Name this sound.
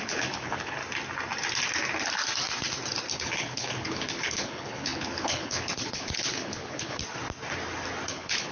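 frying papad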